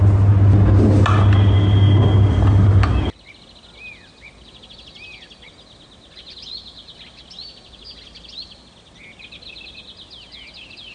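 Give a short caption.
Kitchen utensils clattering: long runs of rapid clinking and scraping, broken by two quiet stretches in which birds chirp.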